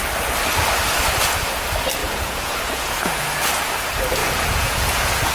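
Small sea waves washing steadily onto a sandy beach, with a low rumble of wind on the microphone and a few sharp clicks.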